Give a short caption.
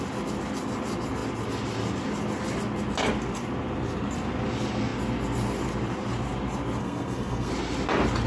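A hand-held abrasive pad or block is rubbed back and forth along a rusty steel knife blade, making a steady scratching as it scours off the rust.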